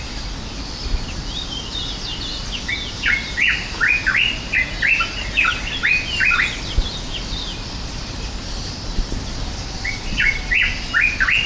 Maweni Farm, Soni, nr Lushoto, Tanzania - inhabited landscape 1